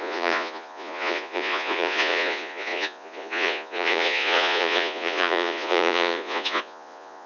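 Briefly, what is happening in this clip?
Upturned plastic laundry basket scraping and knocking across concrete paving slabs as a small dog shoves it with its head.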